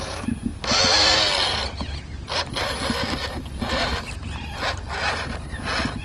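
Electric motor and gearbox of a WPL B36 Ural 4320 6x6 RC truck whining in short bursts as the throttle is worked on and off while it crawls over mud and grass, the longest and loudest burst about half a second in.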